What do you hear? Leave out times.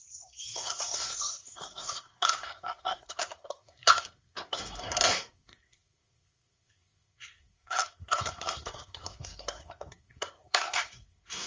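Cats licking and eating yogurt from a small cup: quick, irregular wet licking and smacking clicks.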